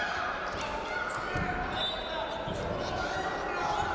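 Indistinct shouting voices echoing in a large hall, with a couple of dull thumps as two wrestlers grapple and go down onto the mat.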